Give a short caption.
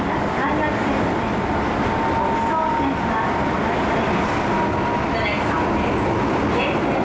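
Inside a Keisei 3700-series commuter train car: the traction motors' whine, in several tones, rises slowly in pitch as the train accelerates, over steady running rumble and the clack of wheels over rail joints.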